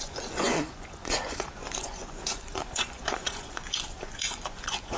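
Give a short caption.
A person biting into and chewing filled wrapped rolls, close to a lapel microphone: irregular bites, crunches and wet mouth clicks, with short pauses between mouthfuls.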